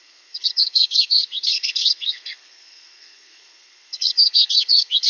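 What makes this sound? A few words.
songbird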